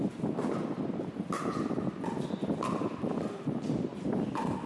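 Pickleball paddles striking a hollow plastic pickleball in a rally: sharp pocks, each with a brief ringing, about one a second, over low court background noise.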